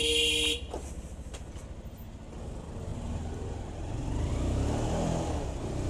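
Motorcycle horn honking once for under a second, then a short beep near the end. Between the two, the bike's engine and road rumble run low and swell a little midway as it speeds up.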